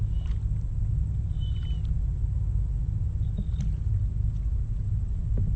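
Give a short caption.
Steady low rumble of wind buffeting a GoPro's microphone, with a high faint whine from the camera.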